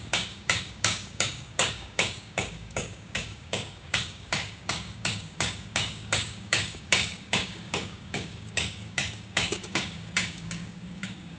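Old oil dripping from the drain of a car-wash high-pressure pump's crankcase into a catch container, in even drips about three a second that fade out about nine and a half seconds in.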